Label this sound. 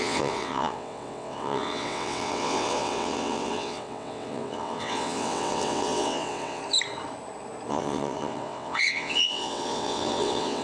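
lathe drilling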